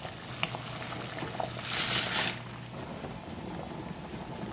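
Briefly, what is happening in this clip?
Ground beef sizzling as it browns in a skillet.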